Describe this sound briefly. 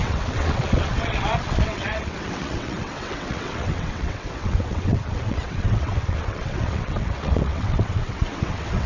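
Surf washing against jetty rocks, with wind buffeting the phone's microphone.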